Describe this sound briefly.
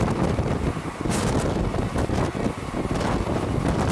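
Loud wind rush buffeting the microphone held out of the side of a fast-moving express train, with the train's running noise on the rails beneath it.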